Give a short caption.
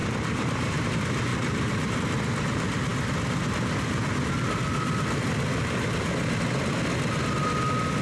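Boeing B-17G Flying Fortress taxiing, its four Wright R-1820 Cyclone nine-cylinder radial engines running at low power in a steady, loud drone.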